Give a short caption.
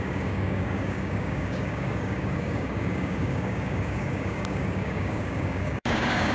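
Steady low hum of an idling diesel truck engine under general vehicle noise.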